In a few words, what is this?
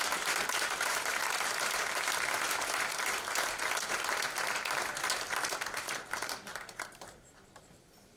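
audience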